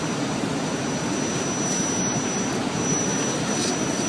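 Axial SCX10 RC rock crawler's electric motor and gearing running as it creeps over rocks: a thin high whine that cuts out and comes back a few times, over a steady rushing noise.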